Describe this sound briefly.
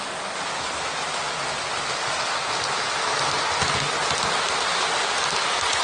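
A train rolling past.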